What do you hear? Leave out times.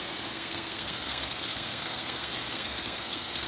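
Ryko SoftGloss Maxx rollover car wash running, its side brushes spinning against a car. A steady hiss over a low machinery hum.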